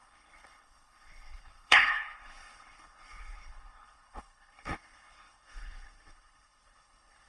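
A kitchen knife scoring the rind of a pork loin roast on a wooden chopping board, with one sharp knock of the blade against the board about one and a half seconds in.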